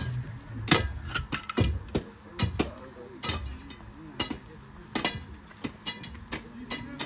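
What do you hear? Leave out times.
Pickaxe and iron bars striking and prying into stony mud and gravel around a bogged-down bus wheel, digging it free: irregular sharp knocks, about fifteen in all, some with a brief metallic ring.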